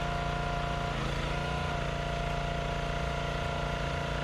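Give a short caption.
Small gas engine of a Performance Built hydraulic log splitter running steadily, its pitch dipping briefly a few times while it splits wood.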